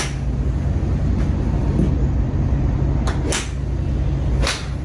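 An iron striking a golf ball off a driving-range hitting mat: a sharp click about four and a half seconds in, with a few other sharp clicks earlier, over a steady low rumble.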